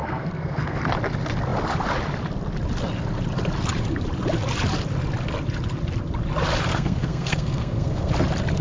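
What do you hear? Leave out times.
Wind buffeting the microphone and sea noise aboard a small fishing boat: a steady low rumble with scattered splashes and knocks.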